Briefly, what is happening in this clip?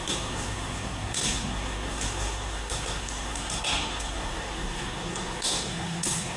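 Small screwdriver and fingers working the hard-drive cover screws on a laptop's plastic base: about a dozen sharp, irregular clicks and taps, over a faint steady hum.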